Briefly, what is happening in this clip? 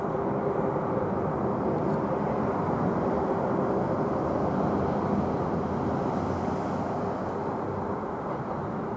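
Boeing 747 cargo jet on approach with its landing gear down.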